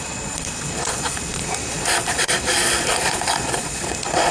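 Campfire of burning wood crackling, with sharp pops and snaps, the loudest about a second in, and a denser run of crackles from about two to three and a half seconds.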